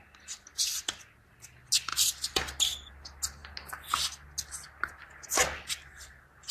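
Tennis rally on a hard court: a series of sharp pops from the ball coming off racket strings and bouncing on the court. The loudest pop, the near player's forehand, comes about five and a half seconds in.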